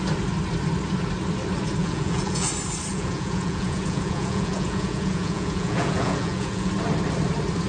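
Steady low rumble with an even hiss over it, the running noise of a fry stall's deep-fryer burners and fans. A short, sharper hiss stands out about two and a half seconds in.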